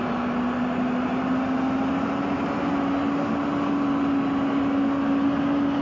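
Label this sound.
motor grader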